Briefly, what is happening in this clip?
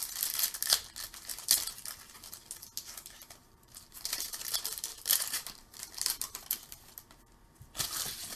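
Hockey card pack wrapper being torn open and crinkled by hand, in three spells of sharp crackling with quieter handling between.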